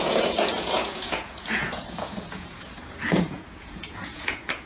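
Small dog scampering and scrabbling about on a wooden floor and a blanket, its claws ticking and scuffing; the scuffling is loudest at first and dies down, with one sharp knock about three seconds in.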